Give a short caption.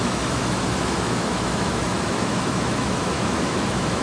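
MPS EF510 eight-colour flexographic label press running in production: a loud, steady, even rushing noise with a faint low hum underneath.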